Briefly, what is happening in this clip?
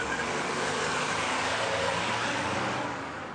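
Cars driving past close by on a street, one after another, their engine and tyre noise swelling and fading.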